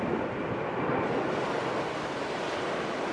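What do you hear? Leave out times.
Steady jet roar of an Airbus A340-300's four CFM56 engines at climb power as the airliner climbs away overhead after takeoff.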